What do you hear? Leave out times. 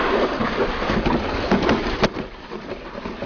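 Summer toboggan sled running down its trough track.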